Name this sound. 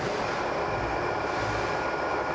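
workshop machinery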